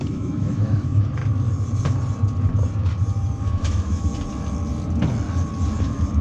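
Steady low mechanical drone with a faint, steady high tone above it, and a few light clicks and taps.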